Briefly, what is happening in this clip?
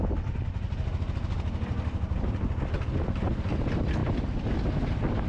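A tuk tuk's small engine running steadily as it drives, a low rumble.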